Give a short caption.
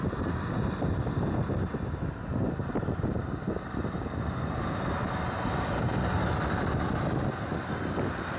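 Kubota M6040 tractor's diesel engine running steadily under load as the tractor works through paddy mud.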